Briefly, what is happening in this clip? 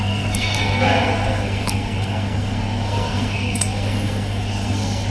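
A steady low hum.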